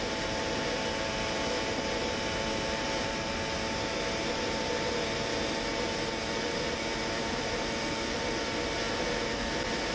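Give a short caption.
Kawasaki Ninja H2's supercharged inline-four held at high revs in sixth gear at about 400 km/h, a steady unchanging engine note buried in heavy wind rush.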